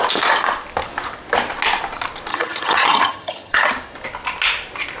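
Handling noise of small cable-end parts being fitted onto a stripped 4-gauge battery cable: five or six sharp crackles and clicks, irregularly spaced about a second apart.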